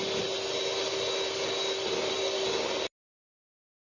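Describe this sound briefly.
Electric hand mixer running steadily, its beaters whisking a runny sponge-cake batter in a bowl.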